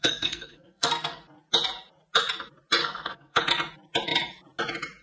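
Marbles dropping one after another off a wooden track into a wooden bowl, about nine in turn, one every two-thirds of a second. Each lands with a sharp clack against the bowl and the marbles already in it, then rattles briefly as it settles.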